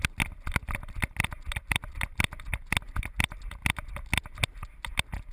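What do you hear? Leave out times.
Rapid clicking and rattling of an action camera mounted on a dog's harness, jostled with every step as the dog trots, with low rumble from the mount.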